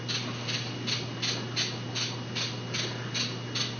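Liquid Ass fart spray being pumped from its spray bottle in quick repeated spritzes, about two or three short hisses a second.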